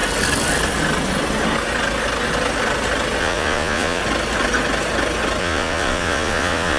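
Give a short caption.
Heavy truck running steadily.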